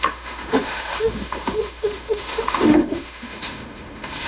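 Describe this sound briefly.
A cat rummaging inside a small plastic wastebasket.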